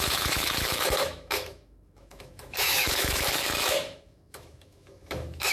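Impact driver hammering a socket onto the top swivel-pin bolts of a swivel housing, in three bursts of about a second each. It is tightening the bolts down on the shims to set the swivel preload.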